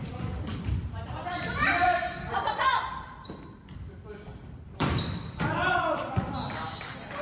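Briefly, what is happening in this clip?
Volleyball rally in a gymnasium.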